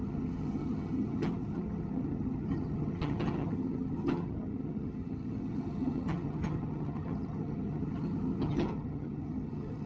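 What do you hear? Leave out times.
Hidromek 230LC excavator's diesel engine running steadily under digging load. Irregular sharp clanks and knocks sound over it as the bucket works the soil.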